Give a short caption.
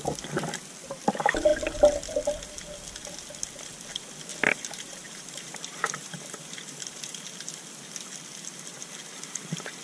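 Water heard through a submerged camera.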